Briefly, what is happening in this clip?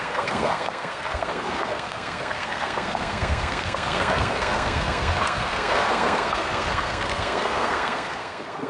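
Steady hiss of rain falling.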